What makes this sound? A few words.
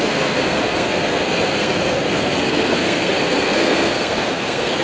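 wind noise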